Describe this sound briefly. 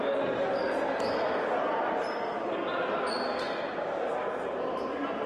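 Basketballs bouncing on a hardwood gym floor under a steady murmur of voices in a large, echoing gym, with a few short high squeaks.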